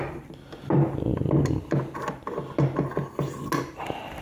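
Metal parts of an AK bolt carrier group clicking and knocking as they are handled and the bolt is worked out of the carrier over a wooden bench. A sharp click right at the start is the loudest, followed by about eight lighter irregular clicks.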